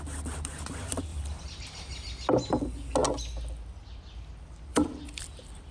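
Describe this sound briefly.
A small hatchet chopping into a large fish on a thick wooden board, cutting through near the head: about a dozen sharp chops, singly and in quick pairs, with pauses between.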